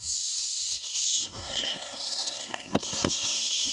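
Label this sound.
drone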